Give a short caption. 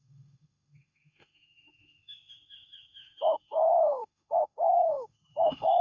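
Spotted doves cooing.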